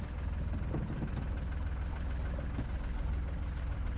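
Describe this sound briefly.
Fishing boat's engine idling with a steady low drone.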